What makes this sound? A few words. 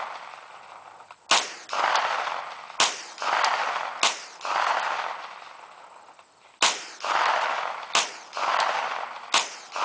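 gunshot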